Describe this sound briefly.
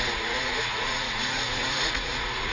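A KTM 200 XC-W two-stroke dirt bike engine at race pace, its revs rising and falling constantly as the rider works the throttle over rough dirt track.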